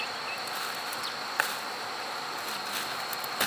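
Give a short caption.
Insects, such as crickets, giving a steady high-pitched drone, with scattered sharp clicks and knocks.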